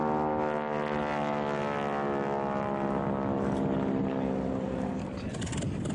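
A single-engine piston warbird flying overhead. Its engine note sinks slowly in pitch as it passes, then fades about five seconds in.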